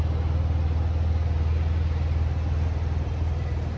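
Street traffic: a steady low engine rumble from a road vehicle.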